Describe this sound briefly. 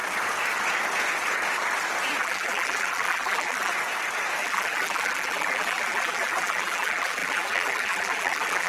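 Audience breaks into applause all at once and keeps clapping at a steady level.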